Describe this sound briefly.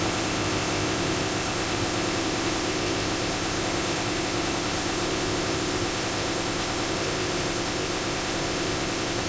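Steady electrical hum and hiss that does not change, with no other sound: the noise of an empty audio track that carries no sound from the game.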